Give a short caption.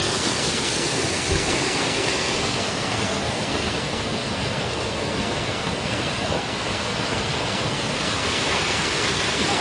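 Steady rushing of a small forest waterfall and its creek: an even wash of falling and flowing water with no break.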